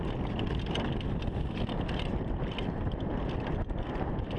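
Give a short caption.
Downhill mountain bike at speed on a grassy dirt track: steady rush of wind on the chest-mounted microphone and tyre noise, with frequent short knocks and rattles from the bike over bumps.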